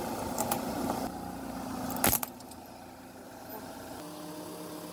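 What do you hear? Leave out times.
Car engine running at crawling speed while its tyre rolls over and crushes plastic objects, with several loud, sharp cracks as they break.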